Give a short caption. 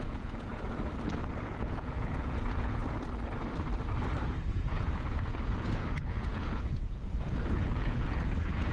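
A mountain bike descending a dirt singletrack trail: tyres rumbling over the ground with scattered knocks and rattles, and heavy wind buffeting on the microphone.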